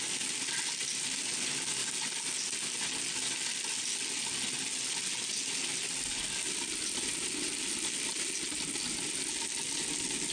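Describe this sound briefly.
Star roller drum turning with coated rice puffs tumbling inside: a steady, dense rattle of many small light grains sliding and dropping against the drum wall as they pick up black powder coating.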